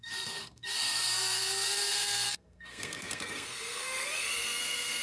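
Small cordless drill-driver backing out the screws of an aircraft tail beacon's mounting base: a short burst, then two longer runs, the motor's whine climbing in pitch as it speeds up in each.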